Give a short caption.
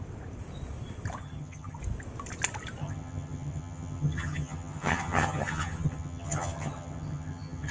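Shallow muddy canal water sloshing and squelching in irregular bursts as people wade and grope through the mud by hand for fish, over a low steady rumble.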